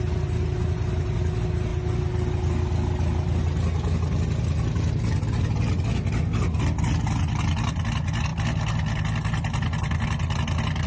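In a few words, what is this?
car exhaust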